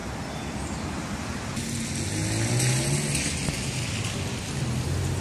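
Steady outdoor traffic hum, then a car engine close by, its pitch rising a little as it accelerates, with a short burst of tyre or road hiss.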